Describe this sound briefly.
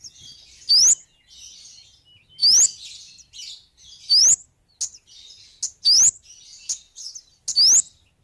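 Orange-bellied flowerpecker (kemade, cabai bunga-api) calling.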